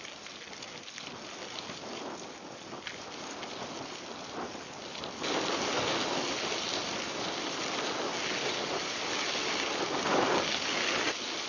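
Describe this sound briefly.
Wind buffeting the microphone of a camera on a moving mountain bike, over the crunch of tyres rolling on a gravel dirt road. It grows louder.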